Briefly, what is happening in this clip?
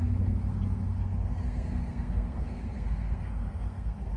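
Road traffic: cars and trucks passing one after another over a constant low engine rumble.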